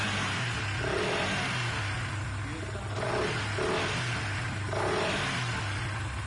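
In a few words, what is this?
motorcycle engine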